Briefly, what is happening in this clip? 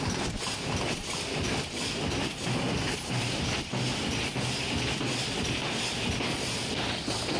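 Gear- and cam-driven paper bowl forming machine running at production speed.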